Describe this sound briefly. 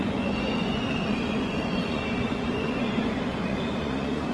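Korail Line 4 new-type electric subway train running into the station and braking to a stop behind the platform screen doors.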